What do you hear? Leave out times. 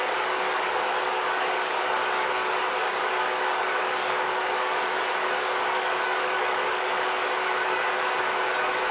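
A steady, even whirring hum, like a fan or machine drone, with a few faint steady tones in it and no change throughout.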